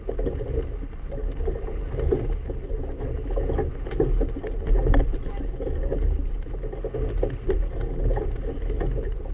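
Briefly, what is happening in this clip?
Choppy water slapping and lapping against the hull of an anchored boat, with wind buffeting and scattered small knocks.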